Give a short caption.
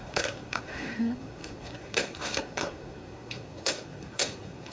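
Paper balls of homemade kendama toys being tapped up into the air with plastic water bottles: about a dozen sharp, irregular taps, some close together, from two players.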